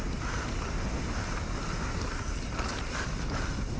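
Wind rushing over the microphone and the steady rumble of a mountain bike riding fast down a dirt trail.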